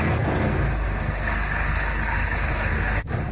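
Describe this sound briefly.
2015 BMW M5's twin-turbo V8 started remotely.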